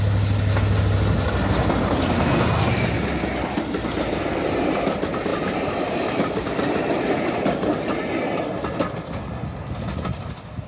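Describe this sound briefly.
Class 35 Hymek diesel-hydraulic locomotive approaching with a steady low engine drone that grows louder.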